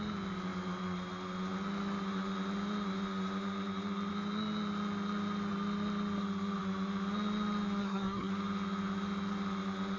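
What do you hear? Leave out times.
450-size quadcopter's electric motors and propellers running in flight, heard close up from the keychain camera mounted on the frame: a steady, loud hum with a whine above it, the pitch wavering slightly as the throttle changes.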